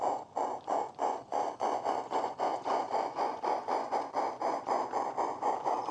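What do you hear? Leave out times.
Simulated steam-locomotive chuffs from the MyLocoSound soundcard in a battery-powered 16mm-scale model Kerr Stuart locomotive. The chuffs are timed by a chuff cam on the motor block.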